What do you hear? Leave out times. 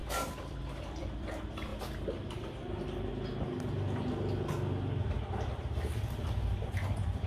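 Dogs eating dry kibble from stainless steel bowls: scattered sharp crunches and clinks of kibble and muzzles against the metal.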